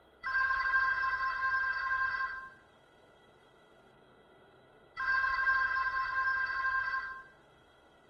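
Telephone ringing: two rings of about two seconds each, a little over two seconds apart.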